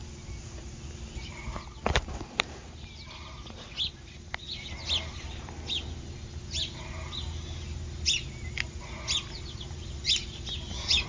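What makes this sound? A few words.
bird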